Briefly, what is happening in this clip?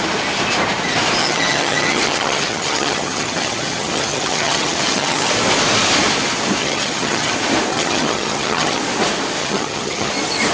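A heritage passenger train running on the rails, heard from an open carriage window: a steady rolling rumble of wheels on track, with scattered clicks.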